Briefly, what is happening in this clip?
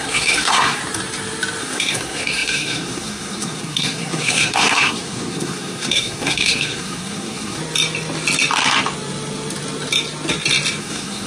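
LEGO Technic ball machine with geared Hailfire wheels and buckets running: small plastic balls clicking and clattering through the plastic mechanism over a faint steady motor hum.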